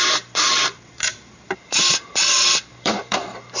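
Xiaomi electric precision screwdriver running in four short bursts, in two pairs, as it drives small screws. There is a single click between the pairs.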